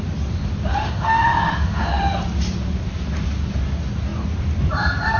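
Rooster crowing twice, each call about a second and a half long, faint compared with the nearby voices.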